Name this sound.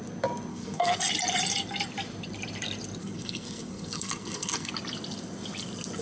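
liquid pouring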